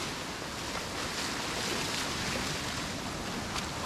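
Surf washing up the beach at the water's edge: a steady rush of breaking waves and foam.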